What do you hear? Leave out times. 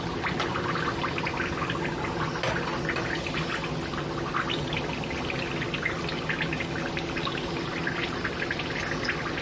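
Egg-roll wrappers deep-frying in hot vegetable oil in a pot: a steady crackling sizzle of bubbling oil. A few sharp clinks of a metal skimmer against the pot break through it.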